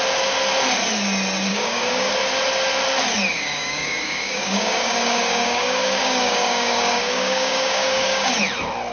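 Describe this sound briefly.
Electric paper shredder running and cutting paper.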